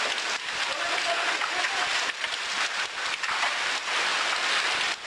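Heavy rain mixed with hail pelting pavement and nearby vehicles: a dense, steady patter of many small, sharp impacts.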